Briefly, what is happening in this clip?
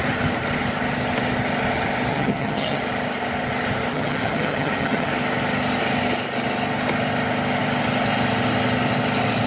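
A steady engine hum, a motor running at an even speed throughout, with a faint click or two.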